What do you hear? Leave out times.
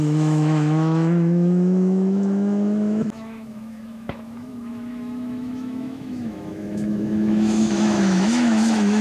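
Peugeot 206 rally car driven flat out: its engine is run at high revs, with the pitch stepping and dipping at gear changes.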